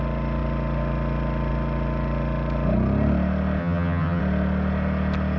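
Yamaha EF2000iS inverter generator running steadily in eco mode. About two and a half seconds in, its engine speed ramps up abruptly with a brief surge in loudness, then holds at the higher, steady speed as it takes on load.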